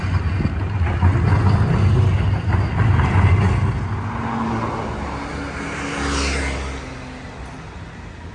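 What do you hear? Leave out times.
City street traffic.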